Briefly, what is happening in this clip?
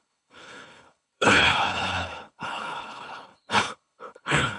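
A badly wounded man's laboured breathing: a series of heavy, voiced sighs and gasps.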